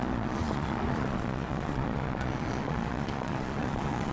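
City street traffic noise: cars running on the road, with a steady low engine hum starting about one and a half seconds in, and a few light ticks.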